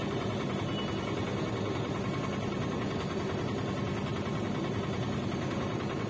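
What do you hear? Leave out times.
Steady rumble of road traffic and a moving vehicle, without breaks or distinct events.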